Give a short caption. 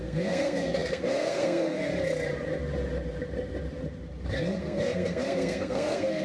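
A 1991 Chevrolet Corvette C4's V8 through a Flowmaster exhaust, revved up and down repeatedly in two bursts.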